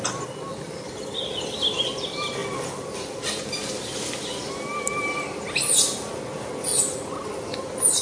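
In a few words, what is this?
baby monkey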